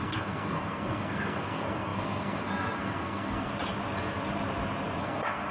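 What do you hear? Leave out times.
Knife and fork clinking and scraping against a steel teppanyaki griddle as a lemon is cut, a handful of sharp metal clinks over a steady hiss.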